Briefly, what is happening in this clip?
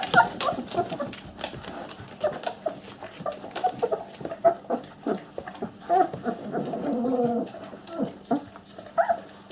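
Twenty-day-old black German Shepherd puppies squeaking and whimpering while feeding at a bowl, with small clicks and smacks throughout.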